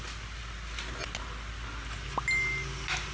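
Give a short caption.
Sharp clicks and taps of hands handling tools and the laptop's metal case on a workbench, several coming in quick pairs.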